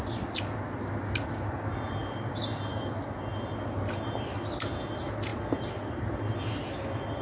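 Steady low background hum with a scattered handful of short, sharp high chirps or clicks.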